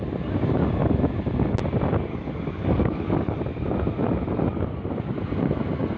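Wind buffeting the microphone on a moving two-wheeler: a steady rough rush, mostly low in pitch, with road and engine noise beneath it.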